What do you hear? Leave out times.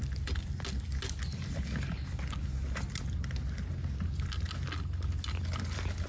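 A stray cat chewing cat food: irregular short clicks of eating, scattered and uneven, over a steady low hum.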